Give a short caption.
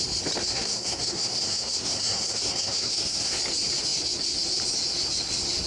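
A steady, finely pulsing chorus of insects.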